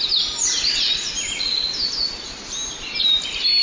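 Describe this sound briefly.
Birds chirping and calling continually, with many short high chirps and quick falling whistles overlapping one another.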